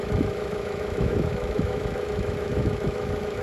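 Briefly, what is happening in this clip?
Car engine idling steadily, with a few brief low thumps.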